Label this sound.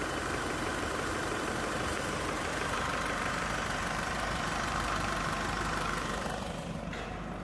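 diesel engine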